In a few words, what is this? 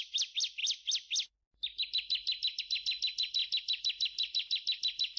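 bird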